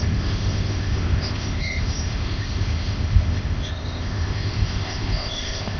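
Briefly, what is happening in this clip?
John Deere 550K crawler dozer's diesel engine running steadily while it pushes dirt, with scattered short metallic squeaks from its steel tracks.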